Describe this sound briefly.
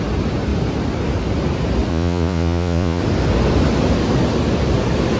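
Loud, steady rushing of floodwater churning through the open sluice gates of a river barrage in heavy discharge.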